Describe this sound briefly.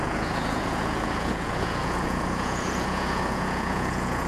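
Go-kart engine running continuously under throttle from on board, its pitch drifting slightly up and down through the corners, with a few brief high-pitched squeals.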